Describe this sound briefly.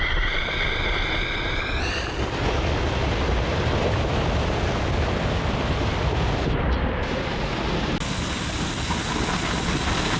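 A narrow waterfall pouring down a rock face and splashing right at the microphone, a steady rushing.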